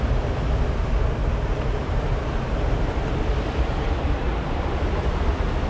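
Fast mountain river rushing over rocky rapids: a steady, unbroken rush of water, heaviest in the low range.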